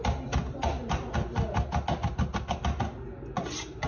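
Kitchen knife rapidly chopping onion into small pieces: a run of quick, sharp taps of the blade, faster in the middle, with a short rasp near the end.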